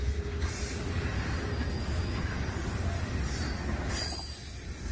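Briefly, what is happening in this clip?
Double-stack intermodal freight train's well cars rolling past at close range: a steady rumble of steel wheels on rail, with thin wheel squeals coming and going over it.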